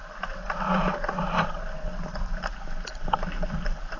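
Underwater ambience: many scattered sharp clicks and crackles over a steady low rumble of water, with a denser stretch of crackling about a second in.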